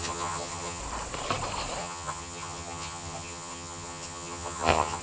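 Outdoor waterside ambience: a steady high thin drone with faint scattered clicks and small splashes of water as a baitcasting reel is worked and a lure is retrieved.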